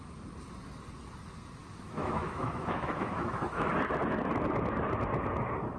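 Thunder after a nearby lightning strike, over steady rain: a sudden loud peal about two seconds in rolls for about four seconds and then fades.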